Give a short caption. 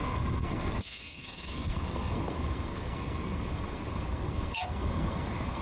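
Steady low rumble of heavy engines.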